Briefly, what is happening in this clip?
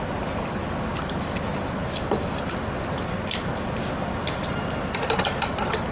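Chopsticks clicking and tapping against dishes and metal food trays while eating, as scattered light clicks over a steady background hiss.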